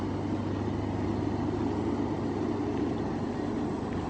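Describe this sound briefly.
Toyota HiAce van engine idling with a steady low hum.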